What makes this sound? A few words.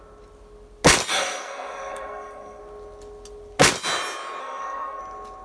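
revolver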